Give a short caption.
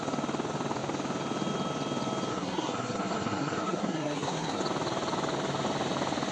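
AH-64 Apache attack helicopter hovering low: steady rotor and turbine engine noise with a thin, high, even whine.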